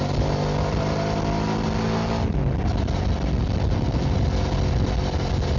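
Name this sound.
motorcycle engine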